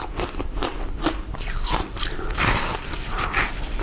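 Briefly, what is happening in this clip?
Chunks of frozen passion fruit ice being bitten and chewed: dense, steady crunching and crackling, close to the microphone.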